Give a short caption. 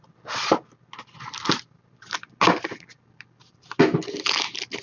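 Cardboard trading-card box being torn open and the cards pulled out and handled.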